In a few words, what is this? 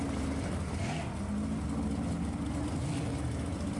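car engine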